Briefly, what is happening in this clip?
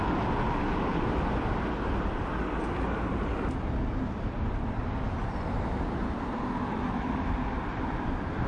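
Steady wind buffeting the microphone with road and traffic noise during a ride on an electric bike.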